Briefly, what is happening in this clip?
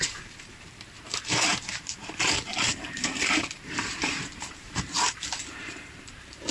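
A knife slitting and tearing the clear plastic wrap around a box, heard as scattered short crackles and tearing sounds.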